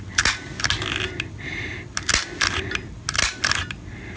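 Manual handheld mini sewing machine clicking as it is squeezed: about five sharp clicks roughly a second apart, one per press, each press making one stitch and moving the fabric along.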